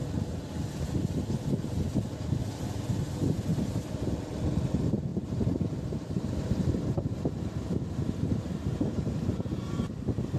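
Wind buffeting the microphone on a motorcycle ridden at speed, with the engine and road noise underneath in a steady rumble.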